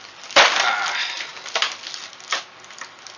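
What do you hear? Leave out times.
Clear plastic packaging bag crinkling and rustling as it is handled.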